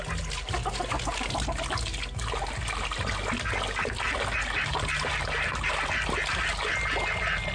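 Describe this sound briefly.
A flock of ducks quacking and honking.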